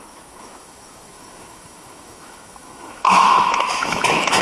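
A steady low background, then about three seconds in a sudden loud knock followed by quick, irregular clicks and scraping, like hurried handling or steps.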